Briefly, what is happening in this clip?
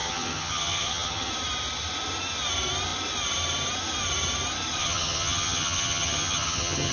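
Makita cordless drill turning a hole saw through a wooden board, its motor whining steadily with the pitch wavering up and down as the saw bites.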